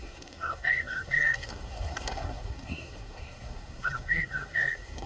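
A songbird whistling a short phrase of four clear notes, about half a second in and again about three and a half seconds in, with a few thin higher single notes between. Underneath runs a steady low rumble of moving water and wind.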